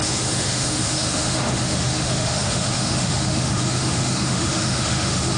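Pickup truck engine idling steadily, with an even low hum.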